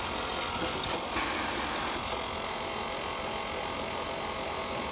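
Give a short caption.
Vacuum coffee-powder packing machine running.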